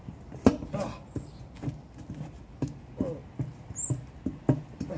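A rubber car tyre knocking and squeaking under someone's feet as she stands and treads on it to force the bead down over the wheel rim. A sharp knock or short squeak comes every half second or so.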